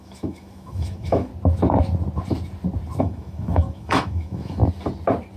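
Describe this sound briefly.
Wooden rolling pin rolling out a round of dough on a countertop.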